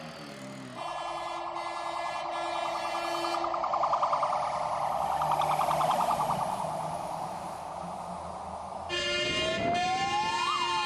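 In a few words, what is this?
fire engine siren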